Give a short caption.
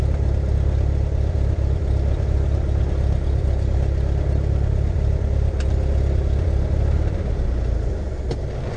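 Cessna 172's piston engine and propeller running, heard from inside the cabin.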